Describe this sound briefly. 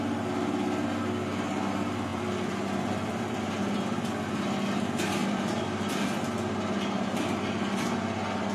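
A homemade electric peanut-shelling machine switched on.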